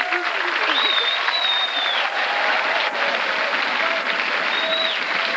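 Live audience applauding at the end of a comedy sketch, with voices in the crowd. A shrill whistle is held for over a second, and a shorter one comes near the end.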